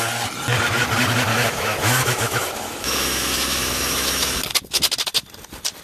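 Small petrol garden-tool engines: a handheld leaf blower running and revving unevenly, then a lower steady engine drone that cuts off about four and a half seconds in. After it come scrapes and light knocks.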